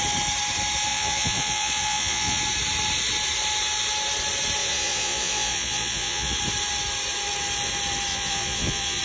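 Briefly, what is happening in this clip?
Zipline trolley pulleys rolling along a steel cable: a steady whirring whine over a rushing hiss.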